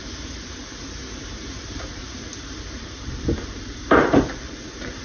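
Spice jars handled and put down on a kitchen counter: a few faint ticks, one sharp clack about three and a half seconds in, and a short clatter near the end, over quiet room tone.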